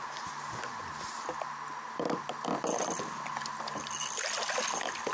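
Water splashing as a hooked largemouth bass is grabbed by the lip at the boat's side and lifted out: a few short sharp splashes about one and a half seconds in, then a longer splashing, dripping stretch later on.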